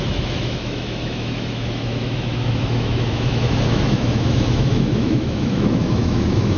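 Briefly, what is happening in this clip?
Touchless Laserwash automatic car wash heard from inside the car: water spray and foam hitting the roof and glass, with the machine's steady low hum.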